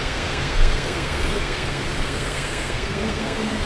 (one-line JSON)
{"title": "Каптаруны, Беларусь - Kaptaruni by day", "date": "2015-08-23 14:17:00", "description": "wind in the nearby Sleepy Hollow\ncollection of Kaptarunian Soundscape Museum", "latitude": "55.11", "longitude": "26.26", "altitude": "227", "timezone": "Europe/Vilnius"}